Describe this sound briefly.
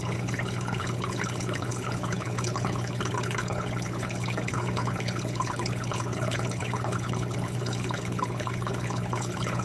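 Aquarium water bubbling and trickling, a steady crackle of small splashes, over a constant low hum.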